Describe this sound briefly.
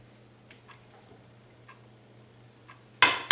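A large metal spoon digging into shepherd's pie baked inside a sugar pumpkin: faint scattered clicks and scrapes.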